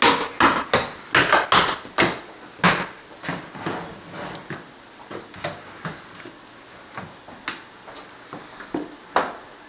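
Quick footsteps, about two to three a second, loud at first and fading over the next few seconds into softer, scattered steps and knocks.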